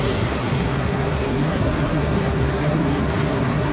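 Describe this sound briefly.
C-130 Hercules four-engine turboprops running as the aircraft taxi in line, a loud, steady propeller drone that does not let up.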